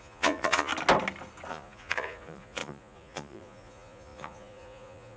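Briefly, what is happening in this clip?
Plastic PTO driveshaft guard on a finish mower being handled and worked off by hand: a series of knocks and clicks.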